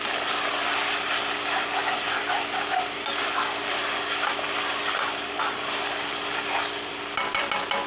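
Macaroni and cheese sizzling steadily in a hot pot as it is stirred, with light scraping clicks from the utensil; the food has started to stick to the bottom of the pan. Four quick metal taps on the pot near the end.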